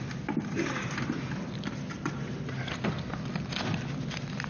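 Scattered light clicks and rustles of things being handled at a lectern, picked up close by its microphones while lots are drawn, over a faint steady low hum.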